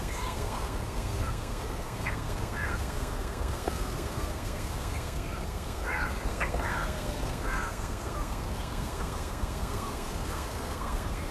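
Wild birds calling in the countryside: many short chirps and quick sweeping notes, busiest about six to eight seconds in, over a low steady rumble.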